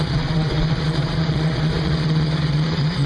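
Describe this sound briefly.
DJI F450 quadcopter's four brushless motors and propellers running steadily, heard from the camera mounted on the craft; the pitch wavers slightly as the motors change speed.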